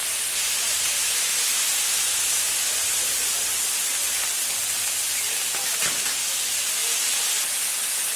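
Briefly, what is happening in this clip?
Maltese ground-firework wheels spinning, their burning fountains giving a loud, steady hiss.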